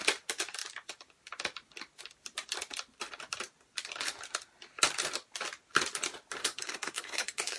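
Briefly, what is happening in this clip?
Plastic packaging of model rocket kit parts crinkling and crackling as it is handled and opened, a dense run of irregular sharp clicks after a brief quiet start.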